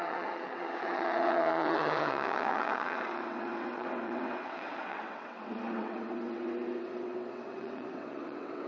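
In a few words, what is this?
car engine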